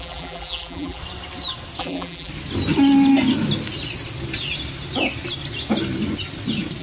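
Chickens clucking, with one louder call about two and a half seconds in, and a few faint, short, falling bird chirps.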